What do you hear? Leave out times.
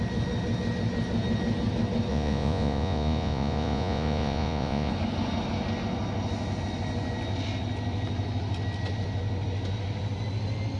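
Bangladesh Railway Class 2700 diesel-electric locomotive passing close by.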